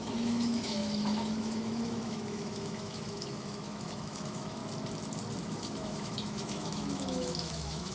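Breaded chicken pieces sizzling and crackling in hot oil in a frying pan, with more pieces being laid in. A low wavering tone runs beneath it.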